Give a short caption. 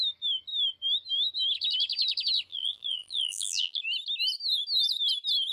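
A mixed chorus of songbirds (a 'baderna') chirping without pause.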